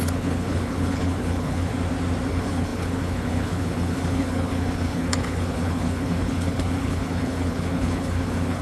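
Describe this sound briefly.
Refrigeration compressor rack running with a steady deep mechanical hum, and a few faint clicks of tools being handled.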